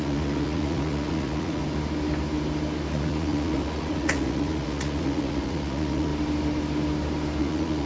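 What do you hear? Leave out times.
A steady mechanical hum, like a shop fan running.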